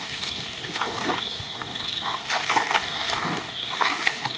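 Shallow muddy paddy water sloshing and splashing as a person wades barefoot and gropes with his hands in the mud, in several short, irregular splashes.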